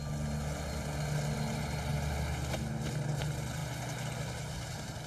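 Snow groomer's diesel engine running steadily at low revs, a deep even drone, with two faint clicks about three seconds in.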